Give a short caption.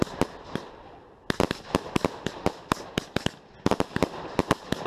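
Ground-fired firework cakes (multi-shot barrages) firing at close range.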